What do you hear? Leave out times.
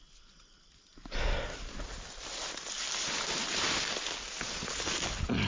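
Tall grass and brush rustling and swishing against the body and camera as someone pushes through dense vegetation on foot, with footsteps.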